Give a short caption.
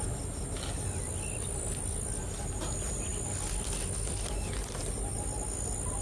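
Steady high-pitched insect chorus.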